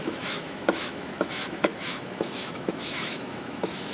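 Fingers rubbing and smoothing a vinyl sticker onto a motorcycle's painted body panel: short repeated swishes, roughly two a second, with faint light ticks between them.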